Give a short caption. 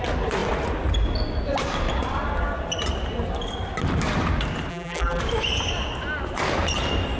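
Badminton rally in an echoing sports hall: rackets hitting the shuttlecock in sharp cracks at irregular intervals, with sneakers squeaking and thudding on the wooden court floor.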